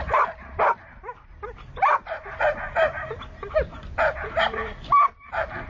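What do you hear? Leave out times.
Siberian husky barking and yipping over and over at a hide box, with several longer runs of rapid barks broken by short pauses. These barks are a search-and-rescue dog's bark alert.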